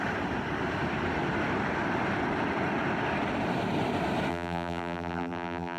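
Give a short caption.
Small waves breaking and surf washing up onto a sandy beach.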